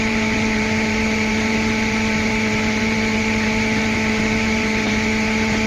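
Steady low hum made of several fixed tones over a faint hiss, slowly fading, with nothing else happening: background noise on the lecture's audio line.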